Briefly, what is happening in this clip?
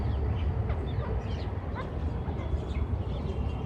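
Birds chirping and tweeting in short scattered calls, with sharp clicks here and there, over a steady low rumble.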